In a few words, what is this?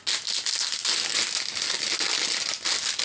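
plastic bag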